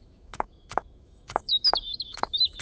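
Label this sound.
clicking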